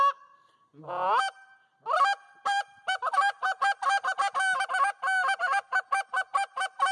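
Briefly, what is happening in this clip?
Molt Gear Triumph goose call blown by hand, imitating Canada goose honks. A few longer honks open.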